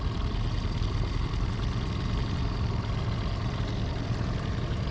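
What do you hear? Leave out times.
A boat motor running steadily.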